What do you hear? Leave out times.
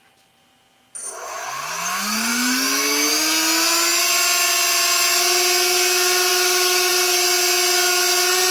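DYS 1806 2300kv brushless motor spinning a Gemfan 6x4.5 propeller.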